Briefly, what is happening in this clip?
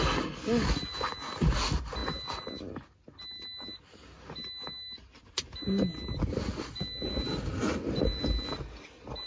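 A faux leather seat cover is pulled and tugged over a car's front seat, with rustling, rubbing and a few thumps. Under it.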